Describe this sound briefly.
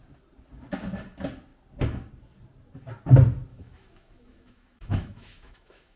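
Irregular knocks and clatters of household things being handled and set down.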